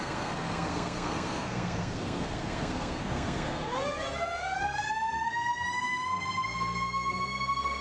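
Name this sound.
fire truck siren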